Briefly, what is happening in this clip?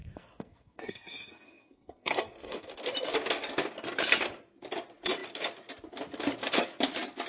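Metal hand tools clinking and clattering as they are rummaged through in search of the right size wrench. The sound comes in bursts with quiet gaps.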